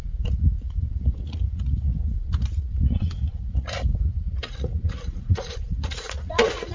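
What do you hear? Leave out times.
Low, gusting rumble of wind on the microphone, with scattered soft pats and clicks as flatbread dough is slapped between the hands and a metal spatula scrapes through charcoal in an iron saj griddle.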